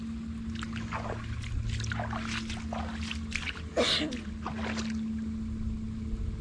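Water splashing and lapping in short, scattered bursts over a steady low motor hum, with one louder sound about four seconds in.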